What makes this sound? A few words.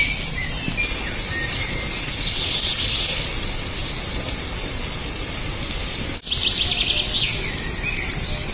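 forest ambience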